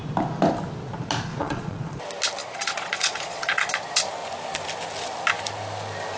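Light clicks and taps of small drone accessories, cables and plastic packets being picked up and set down on a tabletop. The taps are sparse at first and come thick and fast from about two seconds in.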